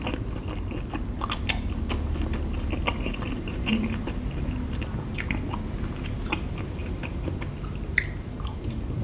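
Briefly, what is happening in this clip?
Close-miked chewing of a soft, creamy fruit piece dipped in white cream: wet, sticky mouth clicks and smacks at irregular intervals, a few louder ones among them.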